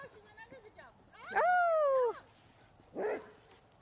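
Dog barking during a game of fetch: one loud, drawn-out bark that rises and then falls in pitch about halfway through, and a shorter bark near the end.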